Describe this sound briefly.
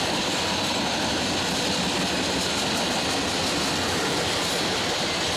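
Loaded coal train's steel-wheeled hopper cars rolling past at close range, wheels rumbling and clattering steadily on the rails.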